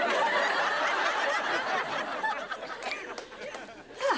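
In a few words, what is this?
audience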